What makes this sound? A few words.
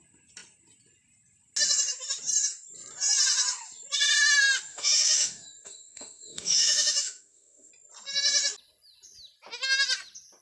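goat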